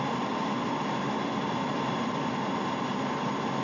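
Steady cockpit background noise: an even rush of air and equipment hum with a thin, steady high whine.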